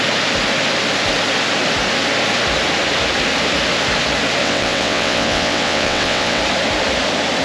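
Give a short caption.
Muddy floodwater from a rain-swollen river rushing and churning in white-water waves across a sand beach, a steady unbroken rush of water.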